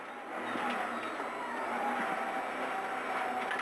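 Subaru WRX rally car's turbocharged flat-four engine, heard from inside the cabin, running steadily at modest revs over road noise. A single sharp knock about three and a half seconds in.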